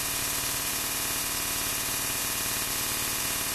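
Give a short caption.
Loud, unchanging hiss of static-like noise, brightest in the highs, with no speech or distinct events in it.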